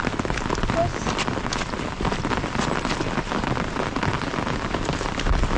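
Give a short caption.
Steady rain falling, with many close drops pattering sharply.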